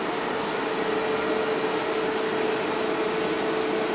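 Cooling fans of a Fairlight CMI Series III running, a steady whir with one constant pitch.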